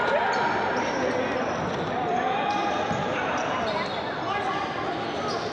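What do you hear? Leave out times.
Indoor futsal game: players shouting and calling out over one another, with the ball being struck and bouncing, all echoing in a large hall.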